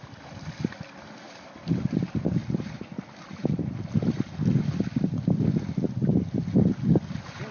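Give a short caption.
Shallow marsh water being waded through.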